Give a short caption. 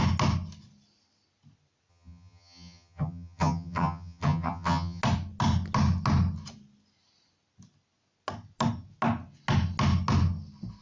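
Wood chisel struck with a hammer in quick runs of taps, chopping a notch out of the foot of a wooden cupboard frame upright.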